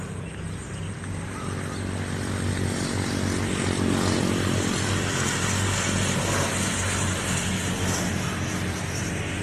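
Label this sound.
engine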